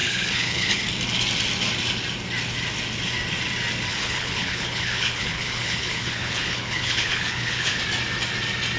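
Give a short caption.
Battery-powered toy Thomas the Tank Engine's geared motor whirring with a high, slightly wavering whine as it pulls its wagons along plastic track, growing gradually fainter as the train runs away.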